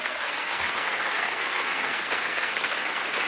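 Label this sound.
applause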